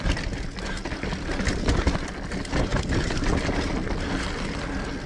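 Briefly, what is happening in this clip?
Ragley Big Al hardtail mountain bike rolling fast down a rocky dirt trail: tyres crunching over dirt and stones, with the frame, chain and parts rattling over the bumps, and wind buffeting the microphone.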